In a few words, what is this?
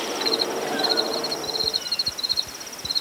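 cricket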